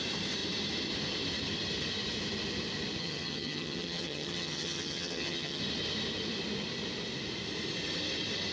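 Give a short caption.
Regional passenger train's coaches rolling past on the rails.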